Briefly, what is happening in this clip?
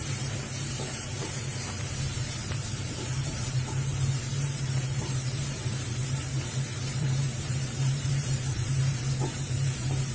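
Chopped onion and green chilli frying in a little oil in a kadhai, sizzling steadily while being stirred with a spatula, the onion at the half-fried stage. A steady low hum runs underneath.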